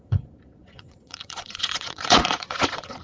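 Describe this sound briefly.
Foil trading-card pack wrapper being torn open and crinkled. A faint click comes first.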